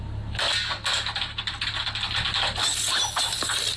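Plastic stylus tapping and scratching on a drawing tablet's glass screen: a quick run of clicks and scrapes. A brighter hiss comes in for about the last second.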